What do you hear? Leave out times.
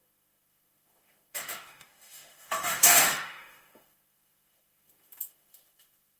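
Stainless steel kitchen utensils being handled.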